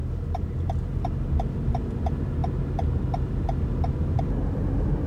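A car's indicator flasher ticking evenly, about three ticks a second, over the low rumble of the car driving on the road; the ticking stops a little over four seconds in.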